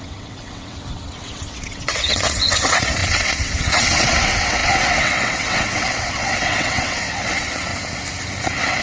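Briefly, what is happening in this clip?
Garden-hose water spraying onto a freshly cast aluminum ingot still hot in its mold, hissing and boiling off as steam while it is quenched.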